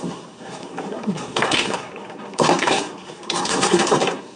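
Foosball table in play: plastic figures striking the ball and the rods clattering in their bearings, with two sharp cracks about a second apart near the middle, then a rattling clatter.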